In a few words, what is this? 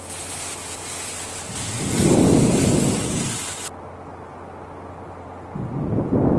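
frying food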